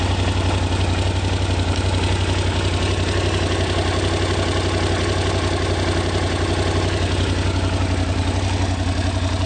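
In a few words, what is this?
motorcycle engine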